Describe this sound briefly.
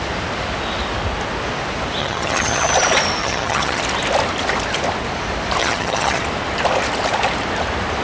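Formosan whistling thrush bathing in a shallow stream: repeated bursts of splashing over the steady trickle of running water.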